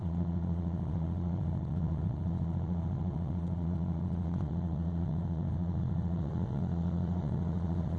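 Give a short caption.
Mazda RX-7's engine idling steadily on a 35-degree cold start, on the owner's own MegaSquirt tune.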